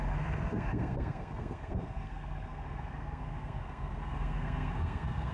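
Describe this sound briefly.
Diesel train engines running steadily with a low hum, as a TransPennine Express Class 802 bi-mode pulls away under diesel power with a Class 185 diesel unit standing alongside.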